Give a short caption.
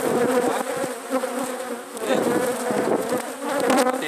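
Loud buzzing of many honeybees flying close around the open hive, their pitch wavering up and down. The colony is stirred up after its bees have been shaken off the frames during the hive manipulation.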